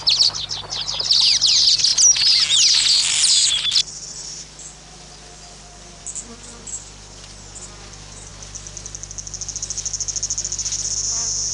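Masked weavers chattering at their colony, a dense mix of rapid high chirps that cuts off about three and a half seconds in. An insect's fast, evenly pulsed trill follows and swells for a few seconds later on.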